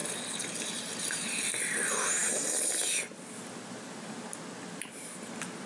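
A man's long, hissing breath through the mouth that grows louder for about three seconds and stops abruptly, a reaction to the burn of a hot chili pepper; a couple of small mouth clicks follow.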